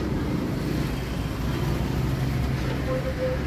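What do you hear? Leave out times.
Street ambience: a steady rumble of passing traffic.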